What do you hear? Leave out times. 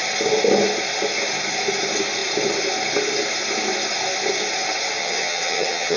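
A tap running steadily into a sink, with water splashing as hands scoop it over the face to rinse off foaming cleanser.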